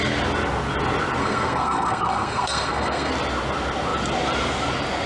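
Low background with a faint wavering tone, and a single sharp clink about two seconds in: a metal spoon against a glass mixing bowl.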